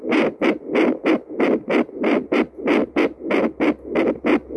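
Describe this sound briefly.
Handheld Doppler heartbeat monitor playing pulsing blood-flow whooshes through its speaker as the probe is held on the skin.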